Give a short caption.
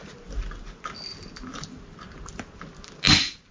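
Hand rivet gun pulling a 3/16-inch stainless steel blind rivet.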